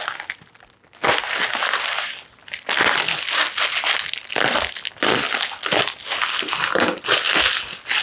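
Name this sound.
bubble wrap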